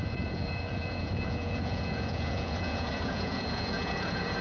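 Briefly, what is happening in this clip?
Diesel locomotive hauling a passenger train past at close range.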